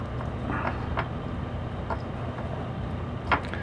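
A few faint, sparse clicks and taps from a tiny screw and the small metal cartridge shell being handled over a paper-covered table, one about a second in and the clearest near the end, over a low steady hum.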